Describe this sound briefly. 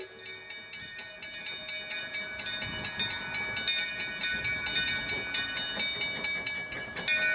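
Henschel steam tank locomotive's whistle: one short toot.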